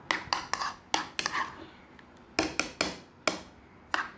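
Metal spoon stirring a creamy marinade in a ceramic bowl, clinking against the bowl's side in about ten sharp knocks that come in short clusters.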